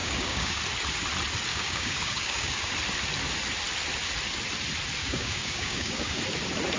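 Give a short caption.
Fountain jets splashing steadily into a shallow pool, an even hiss of falling water.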